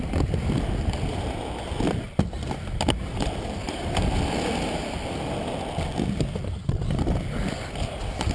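Inline skate wheels rolling over skatepark concrete and ramps, a steady rumble broken by several sharp knocks.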